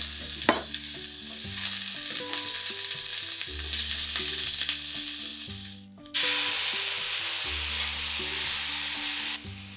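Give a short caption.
Chunks of green pepper sizzling in hot oil in a frying pan as they are stir-fried. The sizzle starts loud as they hit the pan and dips briefly a few times, with a few sharp taps against the pan.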